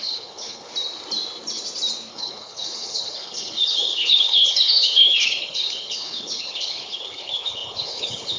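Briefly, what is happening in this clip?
A songbird singing in the tree canopy.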